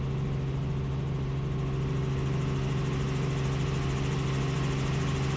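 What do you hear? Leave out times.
Helicopter in flight: a loud, steady drone with a strong low hum.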